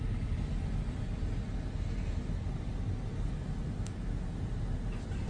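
Steady low rumble of a vehicle's engine and tyres heard from inside the cab while it is driven slowly, with one short click about four seconds in.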